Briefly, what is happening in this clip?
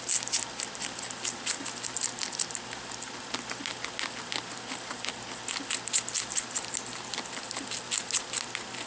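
Guinea pig chewing a strawberry, its bites and chews making quick runs of small wet clicks with short pauses between.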